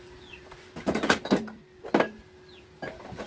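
Cans and packaged groceries clattering as they are handled and set on a metal shelf: a quick run of knocks about half a second in, one sharp knock a moment later, then a few lighter clicks.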